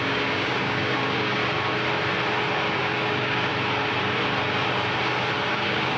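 Steady mechanical hum with an even hiss, no starts or stops: the machinery raising the service gantry arms around the Soyuz-FG rocket.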